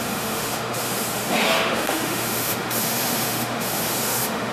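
Primer being sprayed onto a bare aluminium sheet: a steady spray hiss in several passes with brief breaks, stopping shortly before the end. A short louder noise comes about one and a half seconds in.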